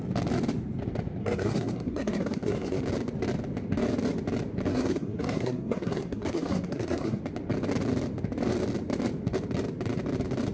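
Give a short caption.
Daylight fireworks: aerial shells bursting with sharp bangs.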